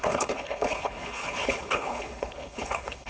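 A screwdriver tip slitting packing tape on a cardboard box, then the box flaps being pried open: a run of sharp clicks, rips and cardboard crackles, several in quick succession in the first second.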